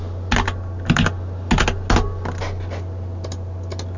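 Computer keyboard being typed on: a handful of short, sharp keystrokes at irregular intervals, over a steady low hum.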